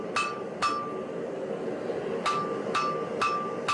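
Hand-hammer blows on a red-hot 4140 steel hammer head on the anvil, dressing the face to a slight taper. Each blow gives a short metallic ring. There are three quick blows, a pause of about a second and a half, then four more at about two a second.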